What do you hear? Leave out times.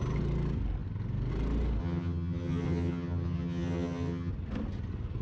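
The mini buggy's 196cc single-cylinder OHV engine idles with an even pulse.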